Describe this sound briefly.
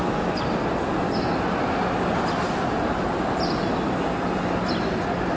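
Steady, indistinct murmur of a large crowd of pilgrims walking around the Kaaba, many voices and footsteps blended into one wash of sound.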